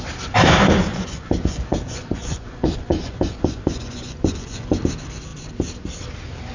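Dry-erase marker writing on a whiteboard: a series of short squeaky strokes that stop about a second before the end.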